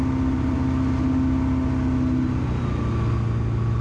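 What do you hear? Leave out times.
Just Aircraft Highlander's engine and propeller heard from inside the cabin, running steadily and loudly in flight.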